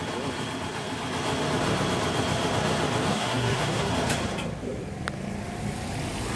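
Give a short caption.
Tire changer machine at work on a scooter tire.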